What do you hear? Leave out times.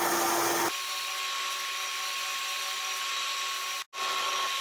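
Belt sander running, with a hot-rolled steel plate held flat against the moving abrasive belt, grinding off its hard mill scale: a steady hum and abrasive hiss.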